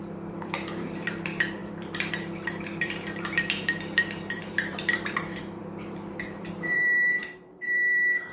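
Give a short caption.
A metal spoon clinks rapidly against a ceramic mug as coffee is stirred, over the steady hum of a running microwave oven.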